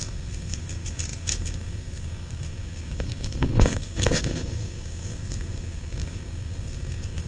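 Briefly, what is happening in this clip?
Eurasian red squirrel gnawing a pecan shell with its teeth: scattered sharp crackling clicks, some in quick runs.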